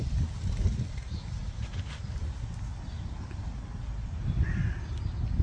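Uneven low rumble of wind buffeting the microphone outdoors, with one short bird call about four seconds in.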